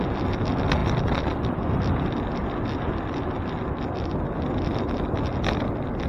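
Wind rushing over the microphone of a camera on a moving bicycle, mixed with road noise, with a few sharp clicks and rattles as the bike rolls over the pavement.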